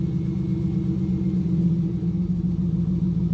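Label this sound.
car engine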